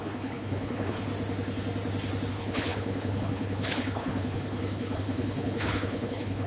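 Air compressor running steadily with a fast, even pulsing, feeding a paint spray gun that gives four short hisses as it sprays the car body.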